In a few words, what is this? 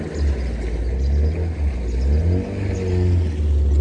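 outboard motor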